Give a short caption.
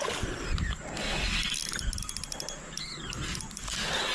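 Spinning reel being cranked against a hooked smallmouth bass on an ultralight rod, the gears whirring and the drag ticking in short runs as the fish pulls line.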